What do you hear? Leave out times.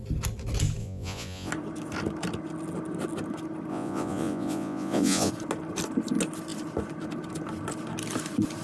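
A hand squeegee and a plastic card rubbing in repeated strokes over frosted privacy film on window glass, smoothing the film flat and pressing it into the frame edges.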